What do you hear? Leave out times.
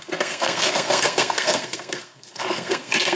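Blue wrapping rustling and crinkling as it is worked off a cardboard box by hand, with hands rubbing and patting the cardboard. Irregular rustles run throughout.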